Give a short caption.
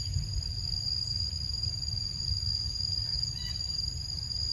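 Steady high-pitched drone of insects calling in forest, several even tones held without a break, over a low rumble.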